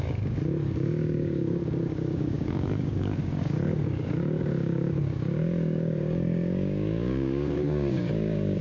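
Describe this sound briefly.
Motorcycle engine revving up and down over and over, its pitch rising and falling without settling.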